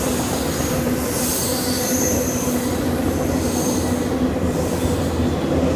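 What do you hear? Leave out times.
Intermodal freight cars rolling past with a steady rumble, their wheels squealing in repeated high-pitched streaks.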